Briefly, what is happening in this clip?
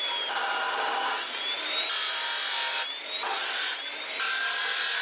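Light clicks and knocks as steel tubing is set in the vise.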